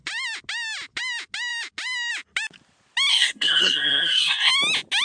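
Mouth-blown predator call giving high, animal-like cries for calling coyotes: a quick run of short, falling yelps, about three a second, then after a brief pause longer, drawn-out wavering cries.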